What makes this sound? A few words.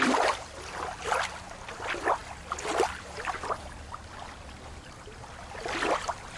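water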